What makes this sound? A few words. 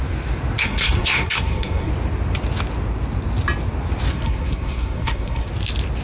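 metal parts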